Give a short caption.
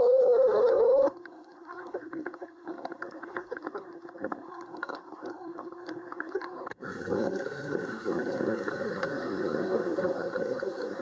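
Underwater recording.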